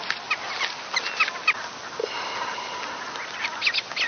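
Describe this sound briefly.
Black-tailed godwit flock calling.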